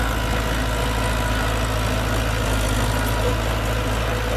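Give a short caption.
Diesel engine of a heavy construction machine, a dump truck or bulldozer, running steadily near idle with a deep, constant rumble.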